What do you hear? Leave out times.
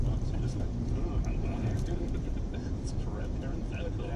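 Steady, loud low rumble of a car's road and engine noise heard inside the cabin at highway speed.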